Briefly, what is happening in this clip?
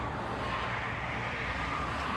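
Road traffic noise.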